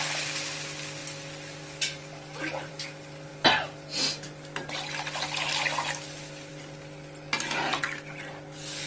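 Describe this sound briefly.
A flat spatula stirring and scraping a watery curry gravy in a nonstick wok.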